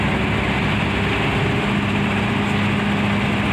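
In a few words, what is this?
diesel engine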